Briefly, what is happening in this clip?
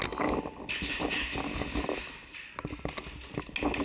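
Paintball marker shots.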